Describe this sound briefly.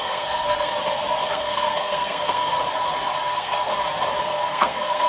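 Sawmill band saw running and cutting lengthwise through a log, a steady whine over an even rushing noise that holds at one level throughout.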